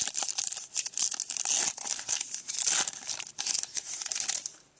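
Foil wrapper of a 2008 Upper Deck Timeline baseball card pack being torn open and crinkled by hand, a dense crackle that stops about four and a half seconds in.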